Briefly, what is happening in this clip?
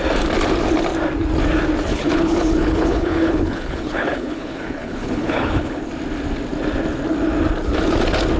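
Mountain bike rolling down a dirt trail: tyres running over packed and loose dirt, with short knocks and rattles over bumps and a steady buzz that fades in and out. Wind rumble on the microphone from the riding speed.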